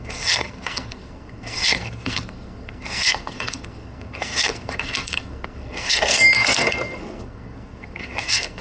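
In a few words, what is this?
card pack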